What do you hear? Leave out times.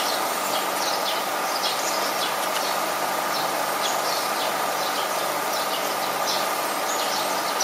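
Small birds chirping.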